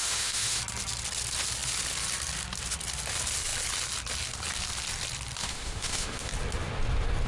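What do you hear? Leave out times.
Wood fire crackling.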